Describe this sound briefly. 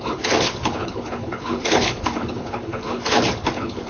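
Fully automatic wire cutting, stripping and crimping machine running in production.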